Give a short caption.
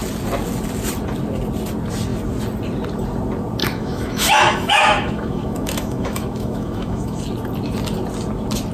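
A dog barking.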